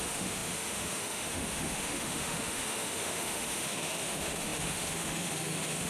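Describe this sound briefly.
Bono tidal bore.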